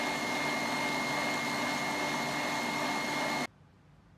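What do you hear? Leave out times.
Kenwood stand mixer with a balloon whisk beating eggs and caster sugar in a steel bowl. After a few light clicks.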